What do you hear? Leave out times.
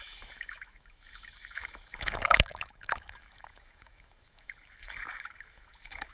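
Seawater lapping and sloshing against a waterproof action camera bobbing at the surface.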